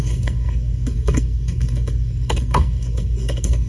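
Typing on a 14-inch MacBook Pro's built-in scissor-switch keyboard: a quick, irregular run of soft key clicks as a password is entered.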